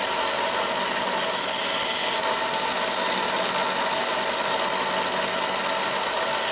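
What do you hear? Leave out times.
Bench belt sander running steadily at full speed, with a few fixed tones over an even rush, while small wooden pieces are held against the belt and sanded to a point.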